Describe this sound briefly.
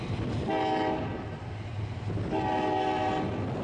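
Union Pacific diesel locomotive's air horn.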